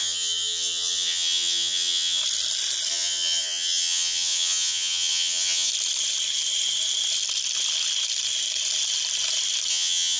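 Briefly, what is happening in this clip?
Steady hiss of a garden hose spray nozzle jetting water onto toy vehicles.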